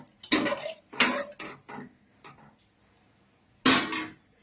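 Metal spoon scraping and knocking against the inside of an aluminium pressure cooker while stirring liquid, several quick strokes in the first two seconds, then one louder clatter about four seconds in.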